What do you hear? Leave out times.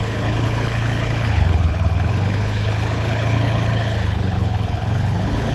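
Honda Vision motor scooter's small single-cylinder four-stroke engine running, with its pitch rising and falling a few times as it is throttled.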